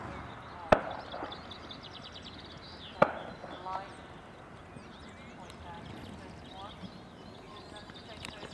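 Open-air ambience with small birds trilling, broken by two sharp knocks about half a second in and about three seconds in. A brief low rumble comes just before the sound cuts off.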